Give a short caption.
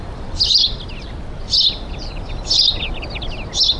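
Small songbirds calling.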